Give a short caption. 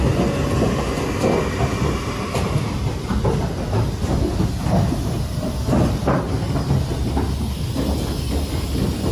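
Repeated clanks and knocks over a steady low rumble.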